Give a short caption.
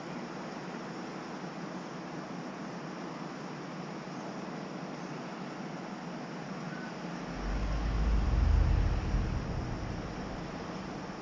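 Steady outdoor traffic noise.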